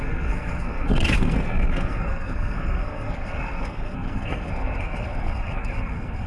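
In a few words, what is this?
car crash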